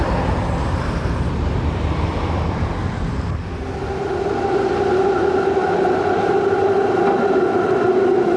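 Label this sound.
tram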